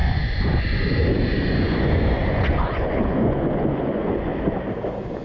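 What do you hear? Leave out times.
Wind rushing over the microphone as a hammock rides a zip line down over water, with a steady high whine from the trolley running on the cable.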